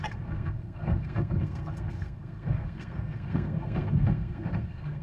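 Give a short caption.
Sailboat under way heard from its cockpit: steady wind rumble on the microphone with water noise against the hull, broken by occasional sharp knocks from the boat's gear.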